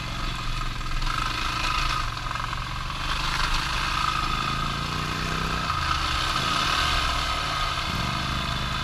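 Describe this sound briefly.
Off-road vehicle engine running while being ridden, its pitch rising and falling repeatedly with the throttle.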